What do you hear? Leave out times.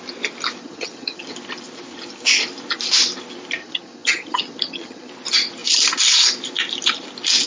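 Close-miked chewing of saucy seafood-boil food: soft wet smacking and mouth clicks throughout, with a few louder bites.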